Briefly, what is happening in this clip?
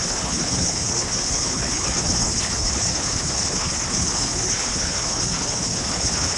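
Insects droning steadily in one high-pitched band, over a low background rumble.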